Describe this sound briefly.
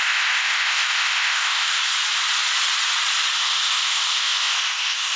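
River rapids rushing over rocks.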